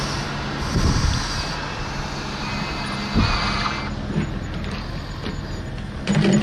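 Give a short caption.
Huina radio-controlled excavator working a dirt pile, its electric motors whirring steadily as the boom, arm and bucket move, with a few knocks of dirt and clods.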